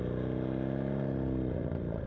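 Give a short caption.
Hyundai Veloster Turbo's 1.6-litre turbocharged four-cylinder running through a straight-piped exhaust with a 3-inch catless downpipe and no mufflers or resonators, driving slowly.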